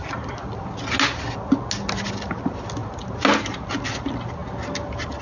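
Sharp clicks and knocks of an empty plastic 2-liter bottle being handled and set onto a plastic dish, with two louder knocks about a second in and near three and a half seconds in.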